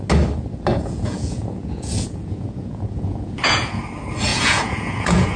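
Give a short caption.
A slotted spatula scraping across a nonstick frying pan as it presses and turns a potato flatbread, with a few short scrapes and two sharp knocks against the pan.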